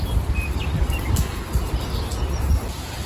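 Wind on the microphone, an uneven low rumble, with a few faint high bird chirps in the first second or so.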